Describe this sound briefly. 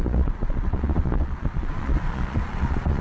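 Wind buffeting the phone's microphone over the low rumble of a car driving, with irregular gusting knocks.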